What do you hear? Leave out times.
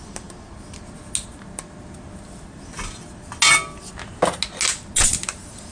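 Industrial pneumatic screwdriver: scattered sharp metal clicks as the tool is handled and adjusted.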